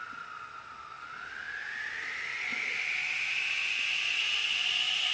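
Small 1–4 V DC hobby motor with a plastic CD on its shaft, spinning under that added load with a jet-like whine. The pitch sags slightly about half a second in, then rises steadily and gets louder as the motor speeds up.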